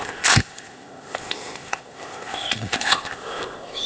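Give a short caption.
Handling clicks and knocks.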